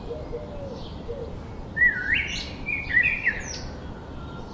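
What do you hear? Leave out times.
A songbird singing short warbled phrases that start low with quick rising and falling notes and end in a high twitter.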